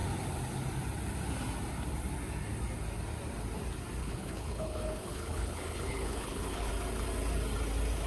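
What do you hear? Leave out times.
Road traffic: a car passing.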